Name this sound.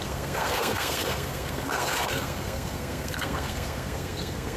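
water splash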